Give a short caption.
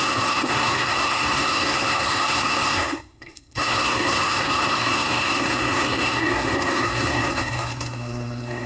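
Electric coffee burr grinder running steadily as it doses ground coffee into an espresso portafilter.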